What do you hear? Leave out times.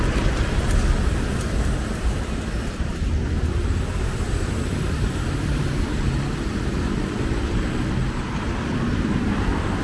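City street ambience: a steady low rumble of road traffic, with vehicles passing now and then.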